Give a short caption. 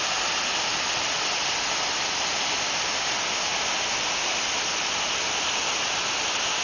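Waterfall pouring into a rock pool, a steady rushing hiss.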